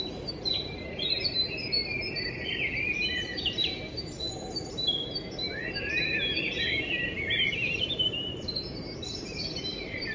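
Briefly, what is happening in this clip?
A chorus of many small birds chirping and twittering, with short calls overlapping all the way through, over a faint thin steady high tone.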